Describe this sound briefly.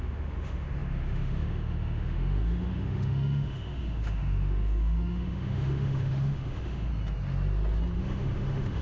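Cummins ISX diesel engine of a 2008 Kenworth W900L semi-truck, heard from inside the cab while driving.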